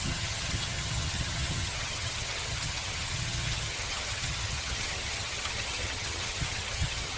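Heavy rain pouring down steadily, with a few soft thumps of heavier drops near the end.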